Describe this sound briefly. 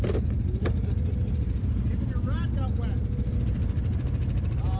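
ATV engine revving hard at full throttle.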